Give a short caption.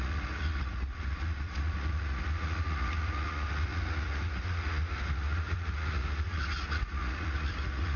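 Go-kart engine heard from on board, its pitch climbing as the kart accelerates out of corners and dropping as it slows into them, under a heavy low rumble.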